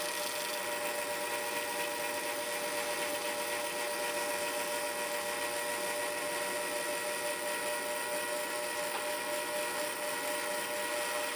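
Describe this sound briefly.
South Bend Model A lathe running steadily with a constant whine, its tool taking facing cuts across a large nut threaded onto the spindle.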